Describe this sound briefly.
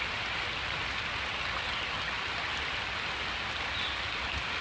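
Shallow stream water running steadily over rocks.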